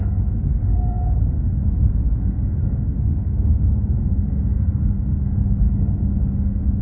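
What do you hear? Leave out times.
Steady low rumble of a container ship under way at sea, its engine and machinery noise mixed with wind, with a low steady hum running through most of it.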